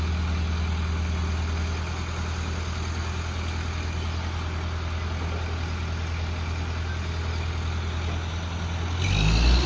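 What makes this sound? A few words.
crane engine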